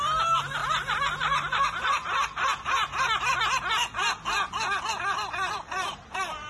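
Two large gulls giving their head-thrown-back long call: a drawn-out opening wail, then a fast run of short yelping notes, about five a second, that tails off near the end.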